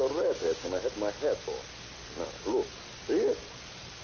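Speech only: a voice talking, as dialogue in an old radio drama recording, with a faint steady hum underneath.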